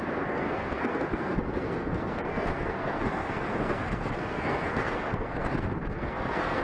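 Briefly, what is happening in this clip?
Wind buffeting the microphone of a camera mounted on a racing road bicycle at speed: a loud, steady rumble with no pauses.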